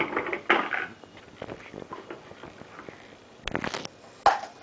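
Plastic toy dishes and plates clattering as they tumble out of a toy kitchen cupboard onto a tile floor: a rattle in the first second, then a few sharp knocks near the end.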